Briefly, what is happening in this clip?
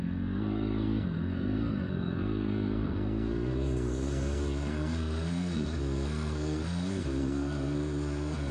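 A 2006 Honda CRF250R four-stroke single-cylinder dirt bike ridden hard around a motocross track, heard from on the bike. Its engine revs rise and fall repeatedly as the throttle is worked through the gears and corners.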